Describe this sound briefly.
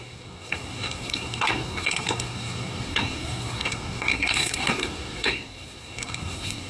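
A breaker bar and 22 mm socket clicking and clanking against the lug nuts of a car wheel as the nuts are broken loose and the socket is moved from nut to nut: a series of sharp metallic clicks.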